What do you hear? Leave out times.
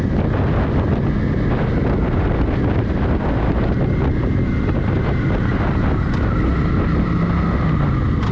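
Wind rushing and buffeting over the microphone of a motorcycle at cruising speed, mixed with road noise and the steady run of a Kawasaki Vulcan 900 Custom's V-twin engine.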